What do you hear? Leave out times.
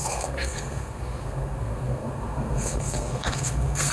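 Pages of a photobook being turned by hand.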